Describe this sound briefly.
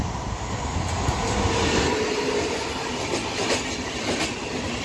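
Express passenger train, hauled by an electric locomotive, passing close by at speed: a steady loud rumble of wheels on rail with fast clickety-clack.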